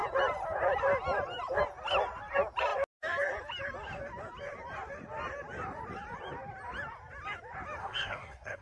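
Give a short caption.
Many sled dogs barking, yipping and whining at once, a dense overlapping chorus of short rising and falling calls.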